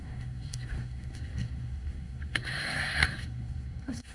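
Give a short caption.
Light taps and clicks of cardboard pieces being handled and pressed together over a low steady hum.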